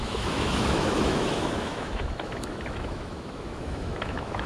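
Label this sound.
waves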